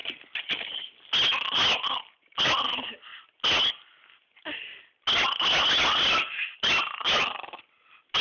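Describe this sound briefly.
Dog yipping and whimpering in irregular short bursts, some of them very loud.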